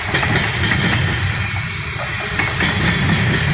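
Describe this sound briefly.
Freight train of tank cars rolling past: a steady low rumble of steel wheels on the rails, with irregular clicks and clacks throughout.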